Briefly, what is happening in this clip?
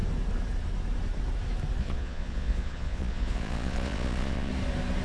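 Toyota Veloz's 1.5-litre four-cylinder engine running as the loaded car drives over a rough dirt trail.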